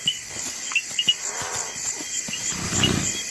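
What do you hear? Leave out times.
Night insects chirping in a steady chorus of short repeated high chirps.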